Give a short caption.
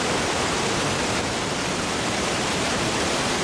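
Niagara's American Falls: heavy water plunging over the brink, a steady, loud rushing noise with no break.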